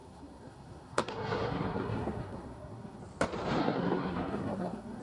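Field gun firing blank rounds: two sharp, loud bangs a little over two seconds apart, each trailing off in a rumble that lasts more than a second.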